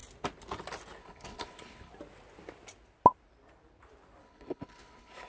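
A bunch of keys jangling and clicking in a front-door lock as the key is turned and the door is opened. Then comes one sharp, loud metallic clack a little under three and a half seconds in.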